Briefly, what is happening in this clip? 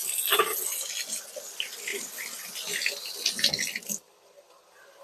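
Kitchen sink tap running while hands are washed under it, the water splashing.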